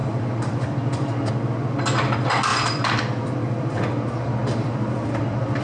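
Loose metal parts clinking together as they are handled and set down, a short cluster of sharp clinks about two seconds in, over a steady low hum.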